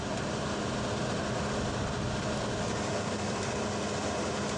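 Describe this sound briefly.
Freightliner M2 bucket truck's engine running steadily with an even hum, powering the hydraulics as the Altec AM55-MH boom raises and extends.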